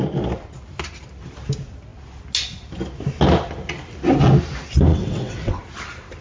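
A small knife scraping along the edge of a cardboard box to cut its seal. The box is then handled and turned over, giving rubbing and a few sharp taps and knocks of cardboard on the table.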